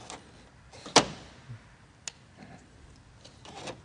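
Plastic push-pin retainers being pressed into the top edge of a car's front bumper cover: a few short sharp clicks, the loudest one about a second in.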